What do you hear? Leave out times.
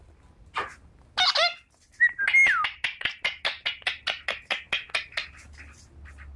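Indian ringneck parakeets calling: a few faint ticks.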